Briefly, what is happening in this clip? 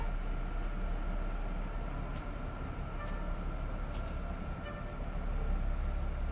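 Engine and road noise inside a moving bus.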